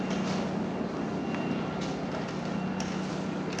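Light propeller aircraft engine droning at a steady pitch, heard from inside the cabin.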